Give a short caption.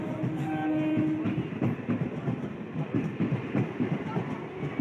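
Electric suburban local train running past and pulling away.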